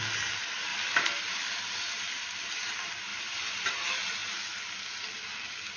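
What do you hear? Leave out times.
Fresh fenugreek (methi) leaves going into hot tempering oil in a metal kadhai.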